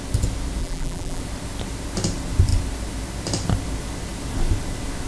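A handful of faint, scattered clicks from a computer mouse and keyboard.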